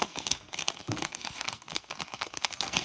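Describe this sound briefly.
Clear plastic packets of diamond painting drills crinkling and crackling as they are handled and shown one after another.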